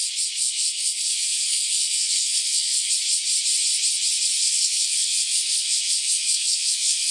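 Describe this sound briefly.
Cicadas in loud chorus: a continuous, high-pitched buzz with a rapid pulsing.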